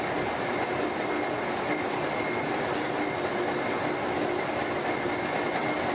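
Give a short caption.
GE/Fitchburg horizontal spline and pinion hobber running, its gear train giving off a steady mechanical clatter with a constant high whine over it.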